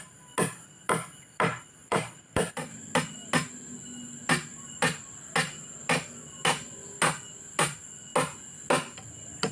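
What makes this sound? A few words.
chopping wood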